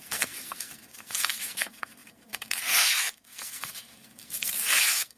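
Stainless steel Wharncliffe blade of a pocket knife slicing through a sheet of paper in two strokes, about 3 s and 5 s in. It is a paper sharpness test, and the blade cuts cleanly: it is fairly sharp.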